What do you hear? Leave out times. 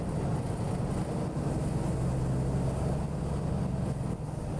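1999 Hino Blue Ribbon city bus heard from inside the cabin while driving: a steady diesel engine drone over road rumble.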